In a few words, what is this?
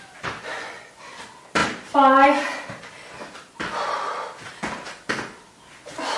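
footsteps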